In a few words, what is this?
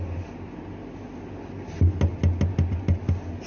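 clicks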